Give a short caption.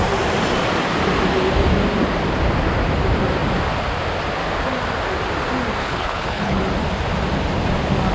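Steady rushing noise of wind buffeting the microphone, with an uneven low rumble.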